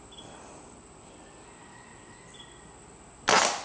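A single shot from an Umarex Komplete NCR .22 air rifle, powered by a Nitro Air cartridge, about three and a half seconds in: one sharp crack that dies away within half a second.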